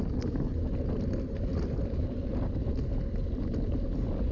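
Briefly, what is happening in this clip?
Steady wind buffeting on a handlebar-mounted camera microphone, mixed with the rumble and rattle of mountain bike tyres rolling downhill over a loose gravel dirt track.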